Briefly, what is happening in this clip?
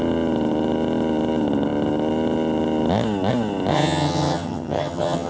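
The two-stroke gas engine of a 1/5-scale King Motor T-1000 RC buggy idles steadily.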